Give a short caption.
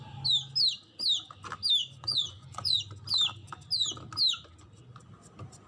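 Red junglefowl chick peeping in distress.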